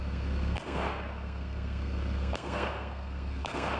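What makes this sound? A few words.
pistol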